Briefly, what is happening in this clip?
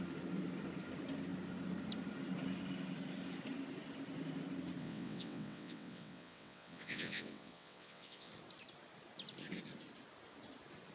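Hummingbird wings trilling.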